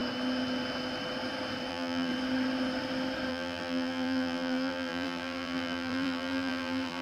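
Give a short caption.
Electric countertop blender running.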